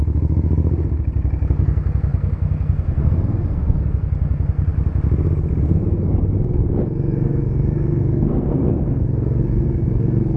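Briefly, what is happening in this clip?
Suzuki SV650N's 645 cc V-twin engine running at low, fairly steady revs as the motorcycle rolls slowly.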